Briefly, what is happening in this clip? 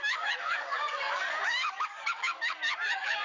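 A group of people laughing loudly together, many voices overlapping.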